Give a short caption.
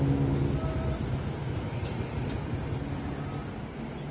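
Coach bus diesel engine running as the bus manoeuvres through the lot.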